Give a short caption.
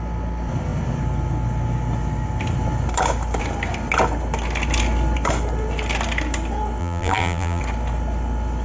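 Irregular sharp clicks and clatters of mussel shells knocking in a stainless steel pot of water, over a steady hum.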